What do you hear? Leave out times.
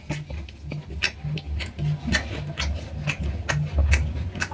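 Close eating sounds of rice and curry eaten by hand: chewing, mouth smacks and fingers mixing food on a plate, heard as many small irregular clicks.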